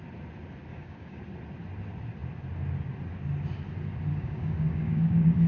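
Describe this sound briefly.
Road traffic passing: car engines and tyre noise.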